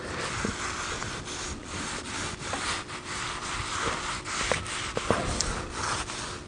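Cloth rag rubbing food-grade mineral oil (butcher block oil) into the surface of a wooden cutting board in repeated strokes.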